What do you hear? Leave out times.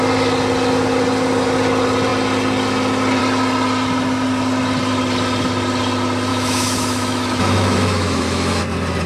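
Tatra 813 8x8 trial truck's diesel engine working hard as the truck climbs a steep dirt slope, its note stepping up and down with the throttle and easing off briefly a few times.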